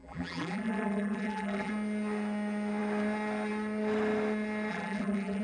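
The wing's brushless 2216 electric motor and 9x6 propeller, heard from the onboard camera: a thump at the bungee launch, then the motor spins up with a quickly rising whine and holds a steady, pitched propeller drone as the plane climbs.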